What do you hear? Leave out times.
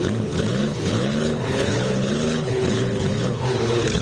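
Demolition derby car's engine running loud and close, revving up and falling back again and again as the throttle is worked.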